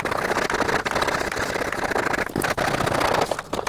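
Hacksaw sawing through 100 mm PVC pipe in steady back-and-forth strokes, deepening a cut that was first scored around the pipe.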